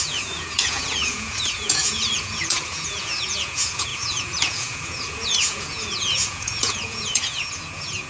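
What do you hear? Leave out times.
Small birds chirping over and over in quick short calls.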